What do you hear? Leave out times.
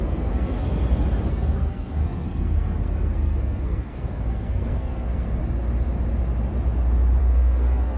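Street traffic noise.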